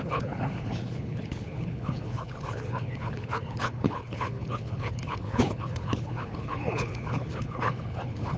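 Pit bull panting close to the microphone in quick, irregular breaths, with a brief high whine about two-thirds of the way through.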